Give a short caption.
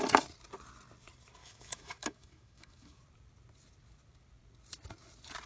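Paper sticker sheets and planner pages being handled: scattered rustling, peeling and light taps of paper on a desk.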